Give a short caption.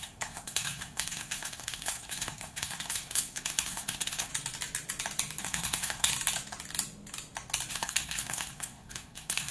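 Fast, continuous typing on a gasket-mounted Bear 65 V2 mechanical keyboard with Lila switches on an aluminium plate and GMK keycaps.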